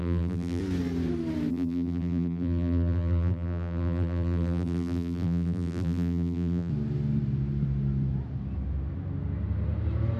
Brands Hatch GP Circuit, West Kingsdown, Longfield, UK - WSB 2003 ... superbike qualifying ...
world superbikes 2003 ... superbike qualifying ... one point stereo mic to minidisk ... time approx ...
26 July, 14:30